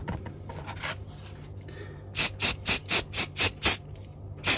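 Aerosol can of black spray primer (Chaos Black) fired in short, quick bursts, about four a second. The run starts about two seconds in, pauses, and one more burst comes near the end, with light handling of the model board before it.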